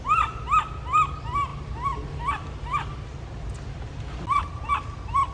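An animal calling in a rhythmic series of short arched notes, about two a second: seven notes, a pause of about a second and a half, then four more.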